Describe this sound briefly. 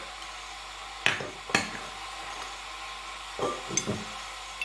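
Instant coffee being made in a stainless-steel tumbler: metal clanks of the lid and a spoon.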